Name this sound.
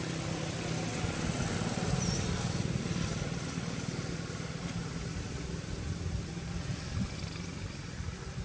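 vehicle engine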